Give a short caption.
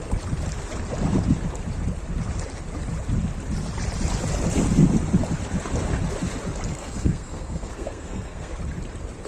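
Small sea waves lapping and washing over a rocky shoreline, mixed with wind rumbling on the microphone. The noise swells and eases irregularly, with a couple of brighter, hissing washes.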